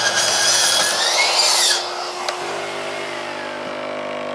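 Virutex 160 mm plunge-cut circular saw on a guide rail finishing a cut through the edge of a door, the cutting noise ending about two seconds in as the blade runs out of the work. After that the dust extractor keeps running with a steady hum.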